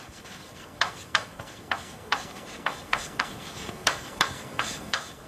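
Chalk writing on a chalkboard: a string of short taps and scrapes, about three a second, one for each stroke, starting about half a second in.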